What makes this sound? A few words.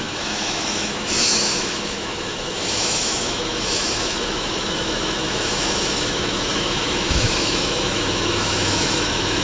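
pickup truck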